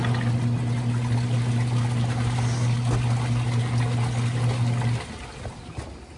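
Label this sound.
washing machine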